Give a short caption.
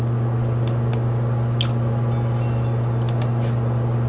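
Steady low hum with a few faint clicks scattered through it: room tone with no speech.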